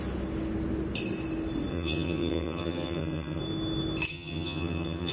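SZGH-36J CNC lathe running with a steady hum, broken by four sharp metallic clinks that ring briefly, the loudest about two-thirds of the way through.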